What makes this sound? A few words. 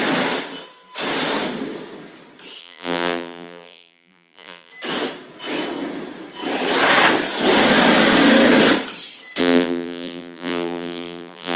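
RC car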